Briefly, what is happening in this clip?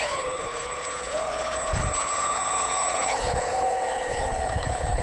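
Hydraulic pump of a Liebherr 946-styled RC model excavator whining steadily, its pitch stepping up and down several times as the boom, arm and bucket are worked.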